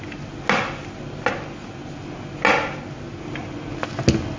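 Serving spoon knocking against a plate and pan while cooked rice is dished out: about five sharp clacks, the two loudest near the start and in the middle.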